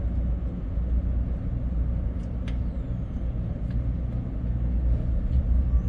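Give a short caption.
Ship's machinery running: a steady low drone.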